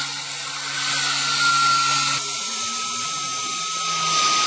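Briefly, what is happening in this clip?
Water-cooled diamond core drill on a rig stand cutting into a concrete stair, its motor running with a steady high whine that wavers and sags slightly under load, over a hiss.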